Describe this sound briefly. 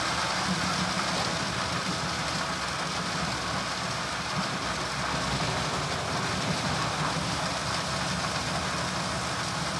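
Self-propelled wood chipper at work, chipping logs fed in by its crane and blowing the chips into a tractor-drawn wagon: a steady, loud mechanical din of engine and chipping with small surges, with the tractor's engine running alongside.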